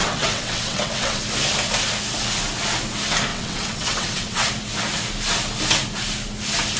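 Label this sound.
contact paper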